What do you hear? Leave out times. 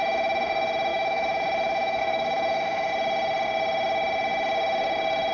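Electric warning bell ringing without a break, a steady metallic ring: the platform's approach alarm for an incoming train.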